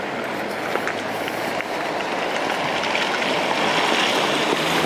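Steady city street noise, a hiss of traffic on a wet, slushy road, swelling a little in the second half.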